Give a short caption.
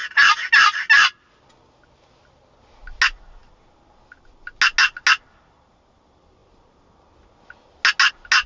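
Wooden box turkey call played in sets of rasping yelps with pauses between.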